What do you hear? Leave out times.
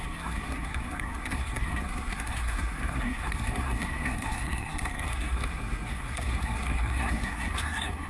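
Land Rover Defender driving slowly over a rutted dirt track, heard from inside the cab.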